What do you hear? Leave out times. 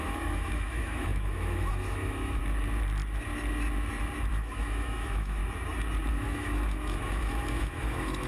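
Ford Escort Cosworth's swapped-in 5.7-litre LS1 V8 running hard on track, heard from inside the cabin. The engine note rises and falls with throttle and gear changes over a heavy low rumble, and it stays loud throughout.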